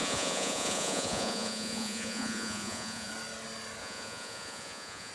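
Electric motor and propeller of a radio-controlled model plane whining on its take-off and climb. The pitch rises slightly about a second in, and the sound then fades steadily as the plane flies away.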